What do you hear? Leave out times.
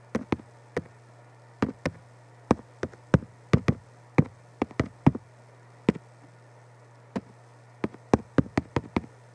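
Typing on an iPad's on-screen keyboard.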